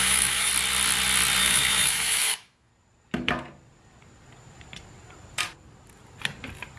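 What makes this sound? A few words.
power drill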